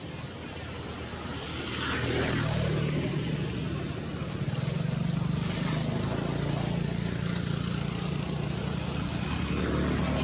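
A steady low engine drone under a wash of noise, growing louder about one and a half seconds in and holding, with sweeping whooshes near the start and the end.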